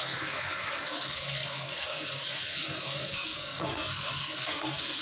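Thick chicken-and-tomato masala sizzling in a frying pan in its own released oil (the bhuna stage) while a spatula stirs it, a steady hiss, with a few short knocks of the spatula against the pan in the second half.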